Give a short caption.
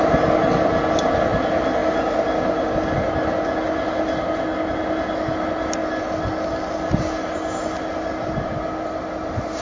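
Class 66 diesel locomotive with its EMD two-stroke engine working past on a freight train. Early on there is a dense rumble of wheels over the track with a few sharp squeals.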